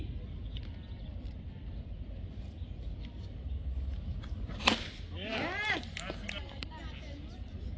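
A single sharp crack of a baseball bat striking a pitch about five seconds in, followed by a spectator's shout that rises and falls in pitch. Low outdoor rumble throughout.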